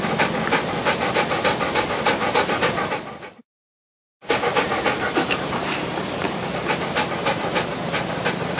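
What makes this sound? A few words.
dog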